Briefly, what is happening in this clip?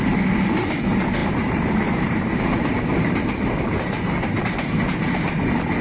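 Passenger train running along the rails, heard from a carriage window: a loud, steady rumble of wheels on track.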